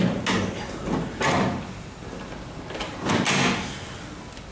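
The top of an Exo Terra glass terrarium being worked loose and lifted off its frame by hand: a handful of sharp knocks and rattles, the loudest pair about three and a half seconds in.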